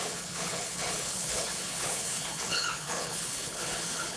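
Hr1 steam locomotive moving slowly, its steam hissing steadily over a low rumble. A brief high squeal comes about two-thirds of the way in.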